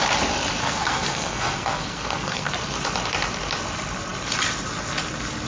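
Drink from an air-pressurised bottle streaming through a solenoid valve into a plastic cup: a steady splashing pour that fades as the stream tapers off, with a few scattered drip ticks.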